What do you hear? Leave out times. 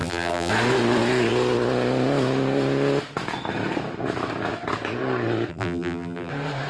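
Rally car engines at racing revs on a twisty tarmac stage. A Citroën DS3 rally car holds a steady high note.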